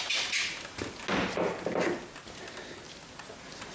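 Foam-trigger spray bottle of soapy water being pumped rapidly, about four short spritzes a second, stopping within the first second. A couple of sharp knocks follow, then the sound falls quiet.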